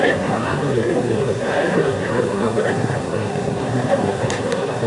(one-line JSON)
{"title": "Lithuania - North Pier at Night", "date": "2016-07-30 00:21:00", "description": "Recordist: Anita Černá\nDescription: Night recording on the pier. People talking, subtle water sounds and wind. Recorded with ZOOM H2N Handy Recorder.", "latitude": "55.30", "longitude": "21.01", "timezone": "Europe/Vilnius"}